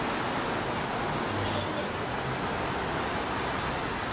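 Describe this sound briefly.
Steady city street traffic noise from passing cars and vans.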